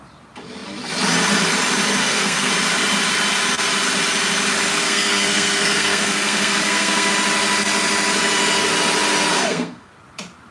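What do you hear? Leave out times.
Cordless drill running steadily under load, driving screws into a wooden platform frame.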